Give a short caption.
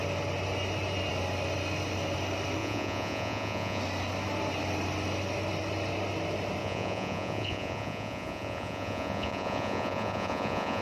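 JCB crawler excavator's diesel engine running steadily as it digs and loads soil into a dump truck.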